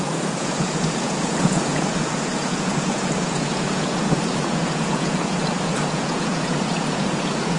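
Steady, even hiss of water, with a few faint ticks like drops.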